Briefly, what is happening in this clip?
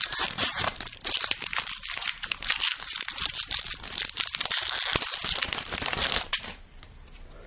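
Foil booster-pack wrapper crinkling and tearing as it is opened by hand: a dense, crackly rustle.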